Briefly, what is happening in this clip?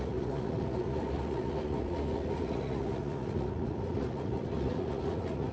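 Kolkata tram running along its tracks, a steady rumble of wheels on rails and running gear heard from inside the car.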